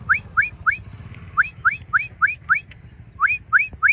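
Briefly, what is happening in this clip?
A person whistling to call back free-flying cockatiels.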